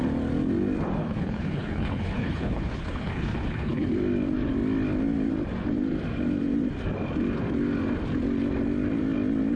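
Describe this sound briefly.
Dirt bike engines running and revving up and down, the throttle opening and closing repeatedly.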